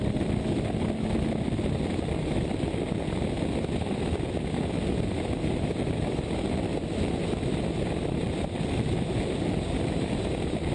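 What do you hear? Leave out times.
Toyota Corolla 1.6 rally car driven at speed, its engine running hard under heavy wind and road noise on an exterior-mounted camera.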